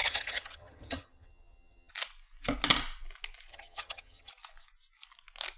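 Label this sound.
card pack wrapper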